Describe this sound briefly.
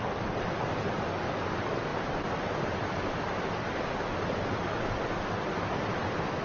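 Water of Niagara's Horseshoe Falls rushing over the brink: a steady, unbroken rush that does not change in loudness.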